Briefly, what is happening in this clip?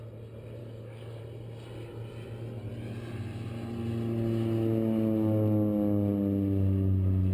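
Crop-duster airplane's propeller engine flying low overhead.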